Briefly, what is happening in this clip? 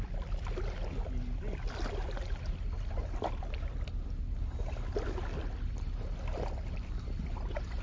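Spinning reel being cranked on a lure retrieve, its turning heard as scattered small clicks and scrapes, over a steady low wind rumble on the microphone.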